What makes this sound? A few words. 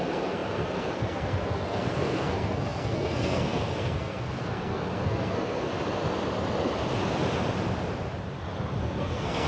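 sea waves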